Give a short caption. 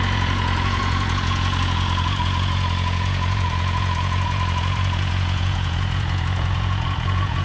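2020 BMW S1000RR's inline-four engine idling steadily through an Akrapovic slip-on exhaust shortly after a cold start, with a thin steady whine above the engine note.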